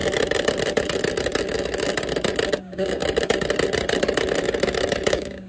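Honda S2000's four-cylinder engine revved hard and held at high revs with a dense, rapid crackle from the exhaust. It cuts out briefly about three seconds in and again near the end.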